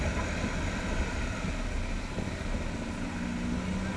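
Motorcycle ridden slowly through city traffic, heard from a camera mounted on the bike: a steady low rumble of engine and road noise, with a faint steady drone joining about three seconds in.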